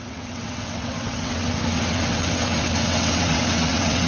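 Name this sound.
steam locomotive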